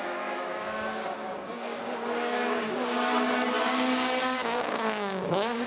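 Rally car engine held at high revs, its pitch climbing slowly as it comes on, then dipping sharply and climbing again near the end.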